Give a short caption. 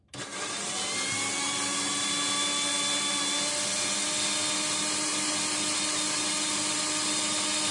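Electric mixer-grinder (mixie) blending a jar of milk, powdered oats and sugar, condensed milk and water.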